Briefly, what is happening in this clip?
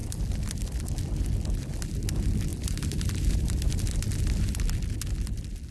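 Fire burning: a steady low roar with many sharp crackles and pops throughout.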